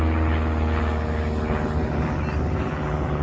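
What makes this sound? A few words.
van engine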